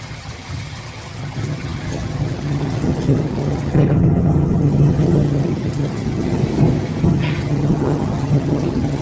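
Steady heavy rain with thunder: a low rumble builds about two seconds in, breaks into a loud crash about four seconds in, and goes on rolling.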